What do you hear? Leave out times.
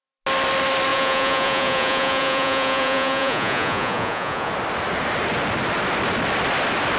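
Loud steady rushing noise picked up in flight by an RC plane's onboard FPV camera, the sound of airflow over its microphone.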